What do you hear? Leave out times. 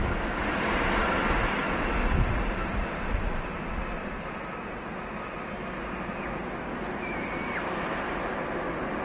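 Rolls-Royce Trent XWB jet engines of an Airbus A350-900 on its landing rollout.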